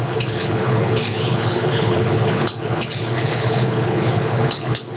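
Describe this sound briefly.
Metal utensils clanking and scraping against a large metal cooking pot, in scattered knocks, over a steady background hum.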